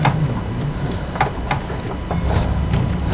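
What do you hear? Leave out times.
Scattered light clicks and taps, a dozen or so spread unevenly, as a graphics card is handled and pressed down into a PC motherboard's expansion slot inside a metal case, over a steady background hiss.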